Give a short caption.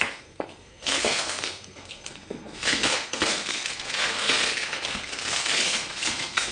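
Clear plastic wrap crinkling and crackling as it is pulled, torn and cut at with scissors on a cardboard box. It comes in irregular runs.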